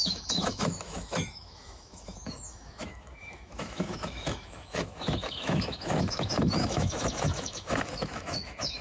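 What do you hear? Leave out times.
A knife cuts through packing tape and a cardboard box, and the cardboard is torn and its flaps are pulled open: repeated bursts of scraping and ripping.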